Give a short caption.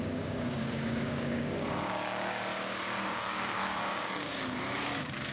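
Engine of a stretched square-body Chevy mega mud truck revving up and down as it drives through mud, its pitch rising and falling.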